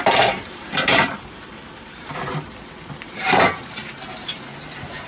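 A large metal colander clattering as it is lifted off a pot of rice and set down in a metal sink: a series of sharp metallic knocks, the loudest about three seconds in.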